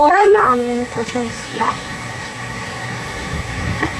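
A high-pitched voice calls out for about the first second, followed by a few short vocal sounds. After that only a low, steady hiss remains, with a few faint knocks near the end.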